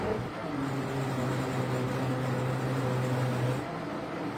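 Commercial countertop blender running at high speed on a fruit smoothie: a loud, steady motor drone with a hum, briefly dipping near the end. It is run too high, so the smoothie splatters out of the jar.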